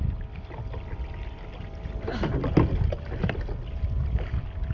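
Water lapping and slapping against a kayak hull, over a low rumble of wind on the microphone. A few sharp knocks come about two and a half seconds in.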